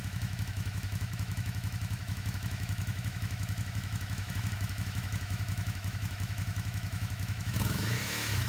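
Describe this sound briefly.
Ducati Hypermotard 950's 937 cc Testastretta L-twin idling through Akrapovic twin slip-on silencers.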